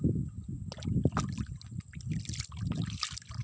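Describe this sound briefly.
Shallow muddy water lapping and trickling around a mud-loaded plastic toy dump truck.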